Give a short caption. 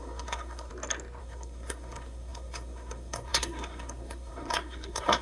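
Irregular light clicks and taps of metal parts being handled as a banjo's keeper and nut are fitted by hand under a wood lathe's bed, over a faint steady hum.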